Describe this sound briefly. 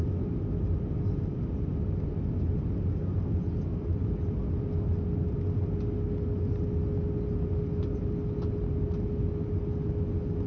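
Steady in-flight cabin noise of an Airbus A321-131, heard from a window seat: the rush of airflow and the drone of its IAE V2500 turbofan engines.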